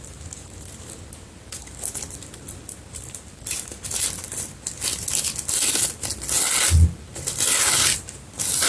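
A strip of plastic shopping bag crinkling and rustling as it is handled, pulled tight and knotted, in a string of short bursts starting about three and a half seconds in.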